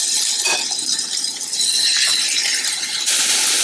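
Beef chunks sizzling as they sear in hot oil in a stainless steel skillet, with a sharp clink about half a second in; the sizzle gets louder near the end as the pan fills with meat.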